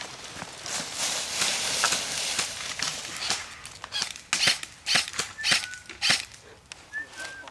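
Airsoft guns firing single shots: about five sharp pops, most in a cluster a little under a second apart past the middle, one more near the end. Before them come a few seconds of rustling through dry brush and leaves. Short high falling chirps sound between the shots.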